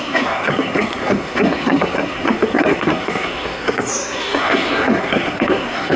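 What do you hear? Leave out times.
Irregular plastic clicks and knocks from a Caiaker kayak pedal drive's foot pedal being handled and fitted onto its crank arm.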